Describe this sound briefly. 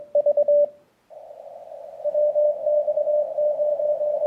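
Morse code (CW) from a 6-meter amateur radio transceiver: a tone of about 600 Hz keyed in quick dots and dashes, exchanged during a contest.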